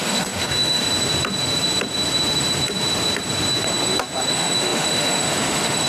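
A large knife chopping into the end of a fresh green bamboo tube, about eight sharp chops at an uneven pace, with a thin steady high tone underneath.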